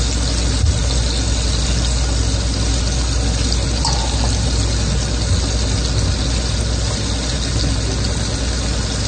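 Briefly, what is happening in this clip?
Chicken deep-frying in a skillet of hot oil: a steady sizzle, with a few sharp clicks and knocks now and then.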